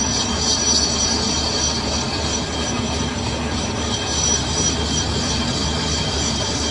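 Metal lathe running, its cutting tool turning a metal shaft with a steady high squeal over the machine's hum.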